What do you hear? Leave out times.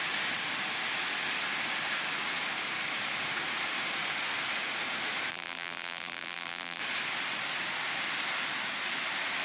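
Heavy thunderstorm downpour: a steady hiss of rain that neither builds nor eases.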